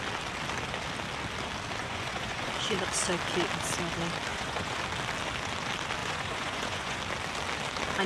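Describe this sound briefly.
Steady rain falling on a tarp shelter overhead, an even patter throughout.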